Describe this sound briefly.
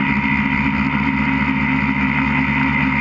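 FPV tricopter's electric motors and propellers, heard from on board: a steady motor whine whose pitch wavers a little as the throttle changes.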